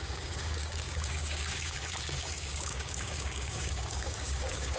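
Water running steadily from an outdoor tap into a plastic bottle being filled, splashing over the bottle onto the stones below.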